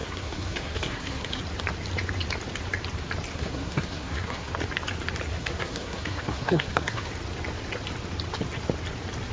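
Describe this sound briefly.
Several cats eating moistened wet cat food from paper plates: faint, scattered wet chewing and licking clicks throughout, over a low steady hum.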